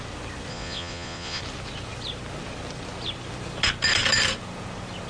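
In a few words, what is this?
clinking object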